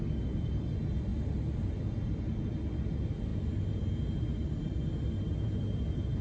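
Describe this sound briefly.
Steady cabin rumble of a Boeing 777-300ER on approach, with its General Electric GE90-115B turbofan running and airflow rushing past the fuselage, heard from a window seat near the engine.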